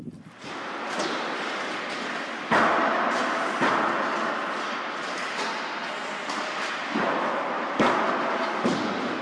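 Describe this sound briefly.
Ice hockey practice on an indoor rink: skate blades scraping the ice, a string of sharp cracks from sticks and pucks striking, and indistinct shouting voices.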